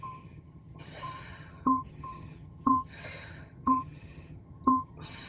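Workout interval timer counting down: quiet ticks once a second, then from about two seconds in a loud short beep each second marking the last seconds of the set. Between the beeps come heavy breaths, exhaled through nose and mouth, from the person exercising.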